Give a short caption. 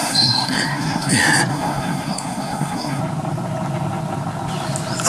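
Wild birds calling over a steady low background of pond sounds.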